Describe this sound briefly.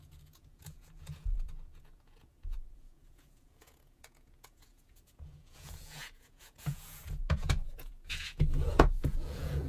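Handling noise from hands working a chipboard panel and paper on a tabletop: scattered light taps and a few knocks.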